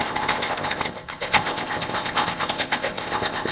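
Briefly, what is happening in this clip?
Wire balloon whisk beating a runny pumpkin pancake mixture in a glass measuring cup: a fast, even clicking and rattling of the wires against the glass.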